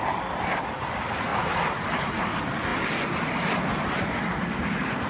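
Blue Angels F/A-18 Hornet jets flying past in formation: a continuous, loud rush of jet engine noise that holds steady throughout.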